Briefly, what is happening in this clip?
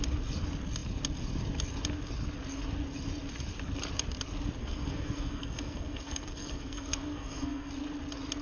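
Trek Fuel EX mountain bike rolling along a dirt singletrack: a continuous low rumble of wind and tyre noise on the camera's microphone.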